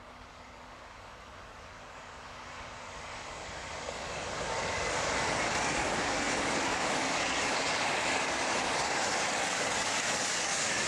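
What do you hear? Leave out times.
Blue-and-white electric passenger train passing at speed.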